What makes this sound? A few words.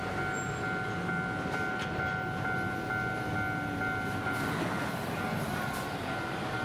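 crossing bell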